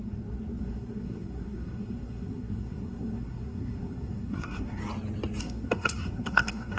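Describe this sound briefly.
Red silicone spatula scraping coconut milk from a glass measuring jug into a glass baking dish of soaked sticky rice.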